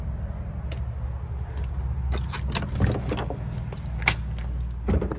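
Wind buffeting the microphone as a low rumble, with footsteps crunching over debris and sharp clicks and scrapes about halfway through and again near the end.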